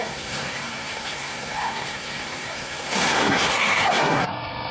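Heavy rain hissing steadily, with a short cry right at the start. About three seconds in, a loud burst of noise lasting over a second, with a voice crying out through it.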